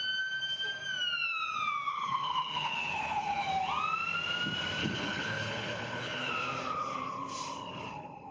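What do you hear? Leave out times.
Fire truck sirens wailing.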